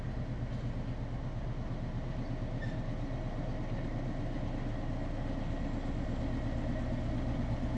posunovaný vlak a hlas paní v hale
Roudnice nad Labem, Czech Republic, 15 July 2014